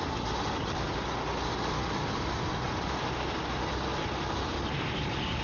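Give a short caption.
Go-kart engine running hard during a race, its tone wavering slightly up and down, under a steady rush of noise.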